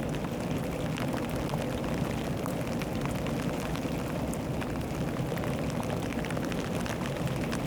Lizard Point, Cornwall - Foghorn with rain
Trying to sleep in practically the same building where the foghorns are situated is rather stressful; I much preferred listening to the foghorns lonely tones from this distance, even if I did get a little wet.
Helston, UK